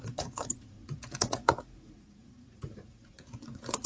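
Computer keyboard typing: quiet runs of keystrokes with short pauses between them, and a final quicker run near the end.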